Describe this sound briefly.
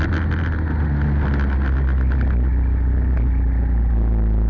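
Go-kart engine heard close up from onboard, loud and running hard, its pitch rising and falling as the kart accelerates out of corners and lifts for them.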